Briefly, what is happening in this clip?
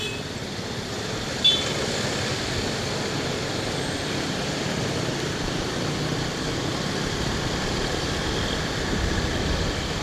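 Town traffic of motorcycles and cars.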